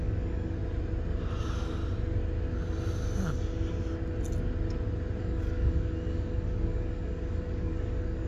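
A bus in motion: a steady low rumble of engine and road with a constant hum above it.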